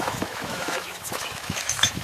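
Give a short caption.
People talking indistinctly in short snatches, with scattered light clicks and knocks in between.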